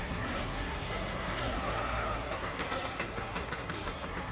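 A motor vehicle engine idling nearby, a steady low rumble, with a fast regular ticking of about five a second from about three seconds in.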